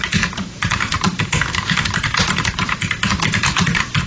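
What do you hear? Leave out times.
Fast, continuous typing on an Azio Cascade 98 Slim low-profile mechanical keyboard with quiet brown switches.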